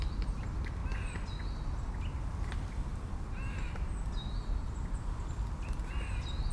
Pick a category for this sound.
Soundscapes > Other